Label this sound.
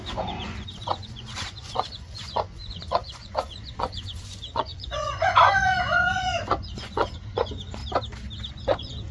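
chicken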